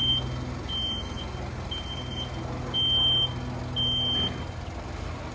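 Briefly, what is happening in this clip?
2007 Isuzu NPR box truck running with a steady low engine rumble.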